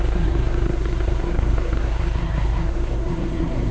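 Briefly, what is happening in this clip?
MB trac 800's four-cylinder diesel engine idling steadily, heard from inside the cab.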